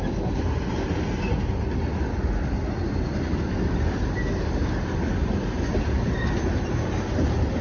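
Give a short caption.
Manifest freight train's cars rolling past close by: a steady rumble of steel wheels on rail.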